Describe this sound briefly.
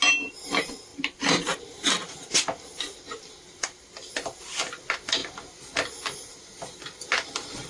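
Metal bicycle parts clicking and clinking as they are handled and fitted at the crankset of a bike in a repair stand.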